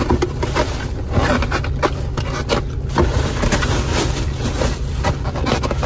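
A person chewing hot fried chicken gizzards, with wet mouth clicks, crunches and breaths as they cool the hot food, and two sharper clicks about half a second and two and a half seconds in, over a low steady hum inside a car.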